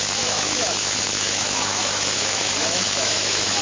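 High-voltage spark discharge from a Tesla-type coil: a continuous, even hiss of branching streamers playing over a disc electrode, with a steady low hum underneath.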